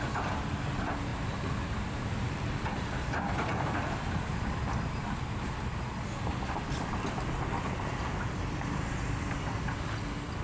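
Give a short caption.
Heavy diesel construction machinery running steadily, with intermittent metallic clanks and knocks of the working equipment.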